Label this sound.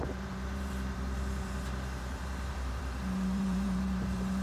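wheel loader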